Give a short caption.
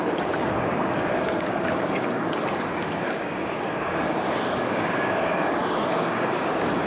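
Choppy sea water splashing and lapping close by, under the rising noise of an approaching Boeing 747's jet engines.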